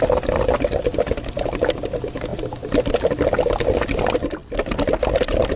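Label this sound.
bubbling liquid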